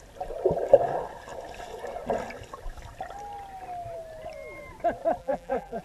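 Pool water heard from underwater: muffled sloshing and bubbling as swimmers kick past, with a slowly falling tone about halfway through and a quick run of gurgling bubble chirps near the end.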